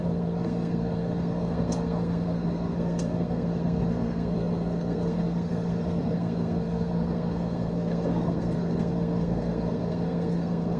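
Steady electric hum with a low tone and a faint high whine, with a few faint clicks as motorcycle helmets and their packaging are handled.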